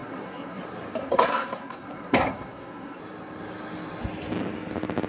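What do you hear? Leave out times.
Milk tea being poured from a steel saucepan through a tea strainer into steel tumblers.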